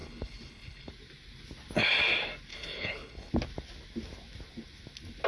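Pliers crimping a waterproof butt connector onto a wire: a few sharp clicks and knocks, with a breath about one and a half seconds in.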